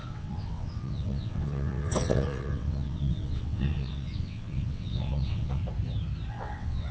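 Birds chirping: many short, falling chirps in quick succession, with one sharp click about two seconds in.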